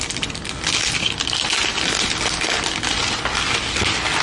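Crinkling and crackling of a Bowman baseball card pack wrapper as it is handled and the cards are pulled out of it, in irregular crackles throughout.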